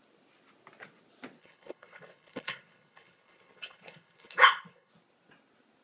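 Yorkshire terrier barking in a series of short, separate barks, the loudest a little past four seconds in.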